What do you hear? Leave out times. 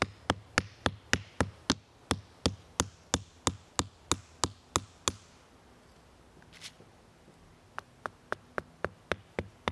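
Wooden tent stakes being driven into the ground with blows from the pommel of a SOG Basecamp axe.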